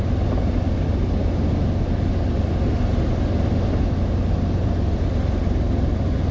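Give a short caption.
Robinson R22 helicopter in cruise flight, heard from inside the cabin: the four-cylinder Lycoming piston engine and rotors running at a constant, steady level, dominated by a low drone.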